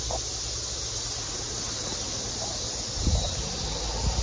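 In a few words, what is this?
wind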